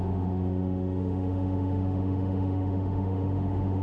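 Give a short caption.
Rally car engine heard from inside the roll-caged cabin of a Ford Fiesta, cruising steadily on a paved road with a constant droning hum.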